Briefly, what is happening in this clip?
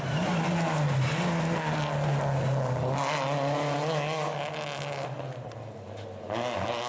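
Rally car engines revving hard and dropping back through repeated gear changes as the cars brake and accelerate through a chicane, several cars passing one after another.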